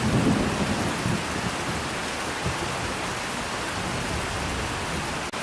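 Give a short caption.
Steady rain with thunder.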